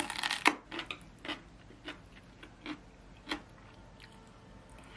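Eating sounds: a metal fork scraping and clinking on a ceramic bowl of curry rice, then chewing with short sharp clicks roughly every half second.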